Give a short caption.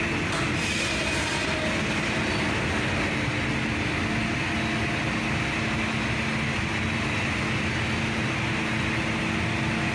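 Band sawmill line running.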